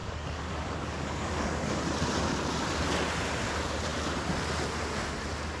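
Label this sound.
ocean waves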